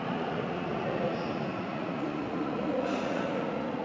대한민국 서울특별시 양재동 시민의숲.양재꽃시장 - Yangjae Citizens Forest Station
Yangjae Citizens Forest Station, Subway Shinbundang line
양재시민의숲역 신분당선
서초구, 서울, 대한민국